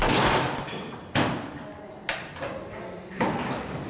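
A few sudden thumps, about a second apart, each trailing off in a short rustle.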